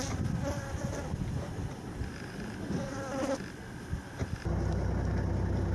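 An insect buzzing close by. A steady low buzz starts about three quarters of the way in and continues past the end.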